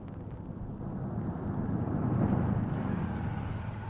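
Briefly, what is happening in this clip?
A motor vehicle driving up.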